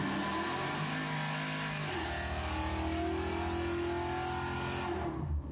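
Pickup trucks launching down a drag strip at full throttle, the engines revving up through the gears, then falling away sharply about five seconds in as they pull off down the track; one is a red Ford SVT Lightning.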